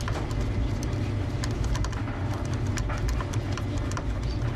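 A nut driver tightening a small nut on the VCR's tape-loading lever: scattered light metallic clicks and ticks, irregularly spaced, over a steady low hum.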